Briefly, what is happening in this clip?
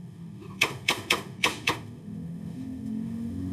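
Hand hammer striking the steel of a truck chassis frame: five sharp metallic blows in quick succession, a pause.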